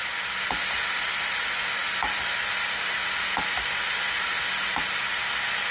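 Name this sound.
DIP switch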